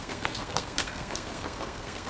Mont-Saint-Guibert, Belgique - Very bad weather
A very bad weather in an abandoned factory. Microphones are hidden in a mountain of dusts and it's raining raining raining...